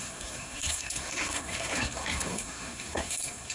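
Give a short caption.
Metal trad-climbing gear, cams and carabiners racked on a harness, clinking in short scattered jingles as the climber moves up a crack.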